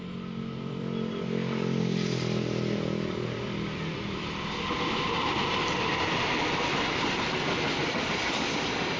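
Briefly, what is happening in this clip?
Indonesian diesel-hauled passenger train passing close by. First the locomotive's engine note grows louder as it approaches.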